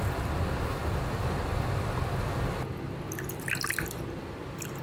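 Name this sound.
boiling water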